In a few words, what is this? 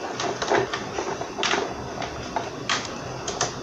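handling noise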